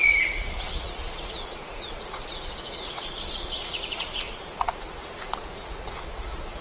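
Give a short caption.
Several woodland songbirds singing over one another.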